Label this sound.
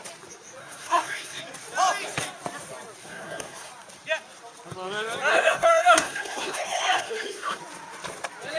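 shouting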